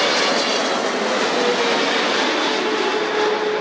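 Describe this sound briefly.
Boeing 777-300ER's two GE GE90-115B turbofans on final approach, passing low overhead.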